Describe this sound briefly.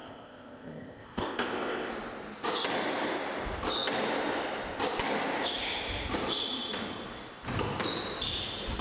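Squash rally in a large hall: the ball cracking off racquets and the court walls, with sneakers squeaking on the wooden floor.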